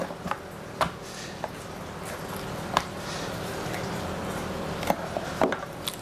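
Knife jointing a raw rabbit on a plastic cutting board, separating the legs: a handful of short sharp knocks and clicks from blade and joints over a steady background hum.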